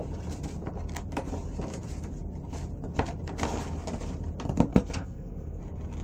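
Pages of a picture book being turned and handled: a series of faint paper rustles and soft flicks, the loudest about five seconds in.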